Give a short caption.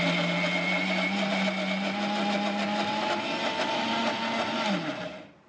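Electric mixer grinder running with a steel jar of soaked chana dal being ground to a coarse paste; its motor hum climbs slowly in pitch.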